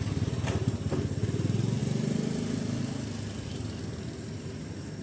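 A vehicle engine running nearby, growing louder about one and a half seconds in and then fading away as it passes. Two short clicks come in the first second or so.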